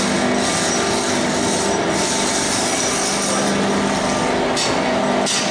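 Large forge hearth fire burning hard under a forced air blast: a steady rushing noise with a low blower hum in it.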